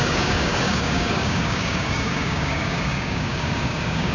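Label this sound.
traffic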